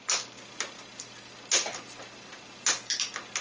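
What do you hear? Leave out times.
Scattered sharp clicks and ticks of a small wire plug being worked loose from an LED backlight strip's connector against the metal backlight panel.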